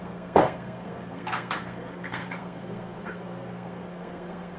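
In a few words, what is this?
handling noise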